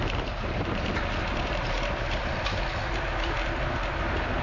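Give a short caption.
Wind buffeting the microphone: a steady, loud low rumble, with two brief hissy swells along the way.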